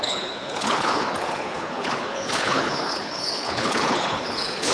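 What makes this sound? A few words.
squash ball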